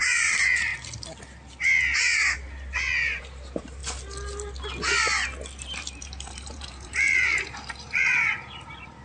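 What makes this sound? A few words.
crow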